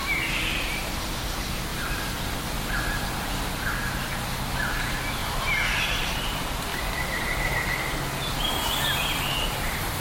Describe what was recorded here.
Bird sounds, Morning road in the mountains